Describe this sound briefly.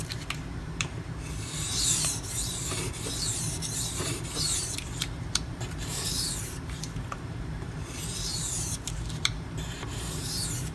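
A 52100-steel knife blade stroked lightly across a coarse 320-grit Shapton Pro whetstone, in runs of quick scraping strokes with short pauses between them. The edge is being cleaned up after a burr has been raised.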